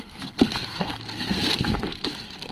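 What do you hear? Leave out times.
Plastic wrap crinkling and polystyrene foam packing scraping and creaking as an amplifier is unpacked from a cardboard box.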